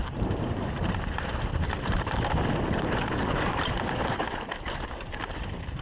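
Downhill mountain bike rolling fast over a loose, rocky dirt trail: steady tyre noise on dirt and gravel with a low rumble, broken by many irregular clicks and knocks from stones and the rattling bike.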